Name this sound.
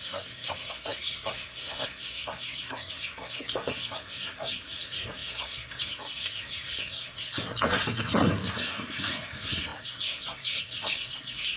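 bird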